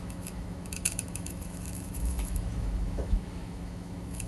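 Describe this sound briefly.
Straight razor cutting through moustache stubble.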